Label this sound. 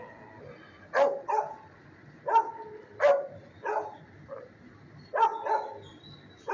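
dog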